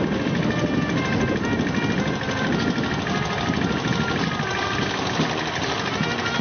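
Walk-behind tractor (motoculteur) engine running with a fast, even beat.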